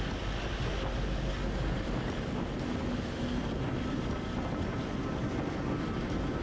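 Steady riding noise from a motor scooter at cruising speed: a low wind rumble on the microphone over the engine and tyre hum.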